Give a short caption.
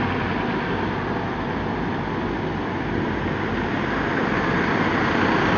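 Diesel engine of a Mercedes-Benz Atego fire-brigade equipment truck idling.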